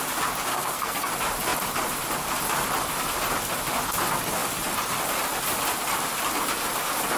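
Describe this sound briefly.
Steady rain pouring down, pattering on surfaces.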